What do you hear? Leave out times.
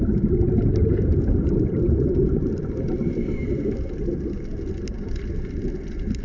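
Steady, muffled low rumble of water noise picked up by a GoPro inside its underwater housing, with a few faint clicks.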